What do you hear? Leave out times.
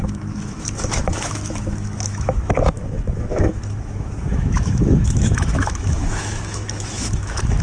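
Wind rumbling on the microphone of a body-worn camera, with scattered clicks and rustles of clothing and gear rubbing against it.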